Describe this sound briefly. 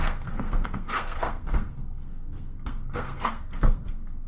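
Upper Deck hockey card retail box and its foil card packs being handled and torn open, an irregular crinkling and rustling of wrappers and cardboard.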